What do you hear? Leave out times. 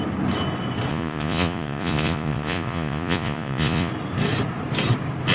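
Carrot being grated by hand on a stainless-steel grater.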